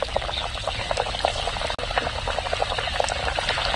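Cabbage tikkis sizzling in hot oil in an iron kadai, with a steady dense crackle of small pops as the oil bubbles around them.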